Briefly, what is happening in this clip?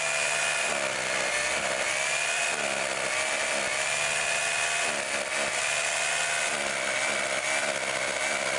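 Electric hammer drill boring into concrete, its motor pitch wavering under load.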